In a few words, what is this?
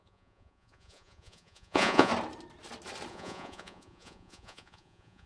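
aluminium foil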